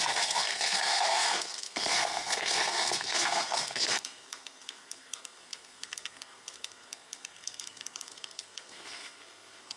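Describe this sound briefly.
Dishes and a plastic colander being handled: scattered clinks and knocks. There are also two stretches of continuous rattling and rustling.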